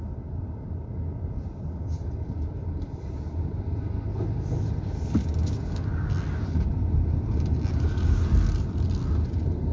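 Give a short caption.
Car driving, heard from inside the cabin: a steady low rumble of engine and road noise that grows louder as the car pulls away from a stop and gathers speed.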